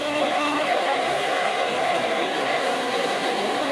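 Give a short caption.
Broom-handle making machine running steadily and loudly as a wooden pole is fed through its rollers and shaved round by the cutter head, a constant motor hum under the noise of the cutting.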